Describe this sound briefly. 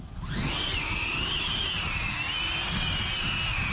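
Small cinewhoop FPV drone's propellers and motors whining in flight, the pitch wavering up and down with the throttle.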